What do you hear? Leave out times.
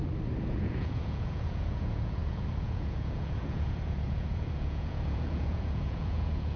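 A Suzuki Grasstracker Big Boy's single-cylinder four-stroke engine running steadily at cruising speed, with road noise, heard from a camera mounted on the moving motorcycle.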